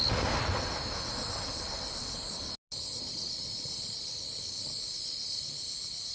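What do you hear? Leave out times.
Aerial firework shells bursting.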